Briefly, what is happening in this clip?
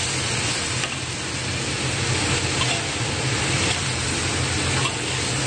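Sliced bamboo shoots stir-frying in a wok: steady sizzling.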